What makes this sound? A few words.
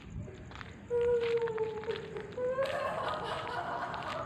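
wailing cry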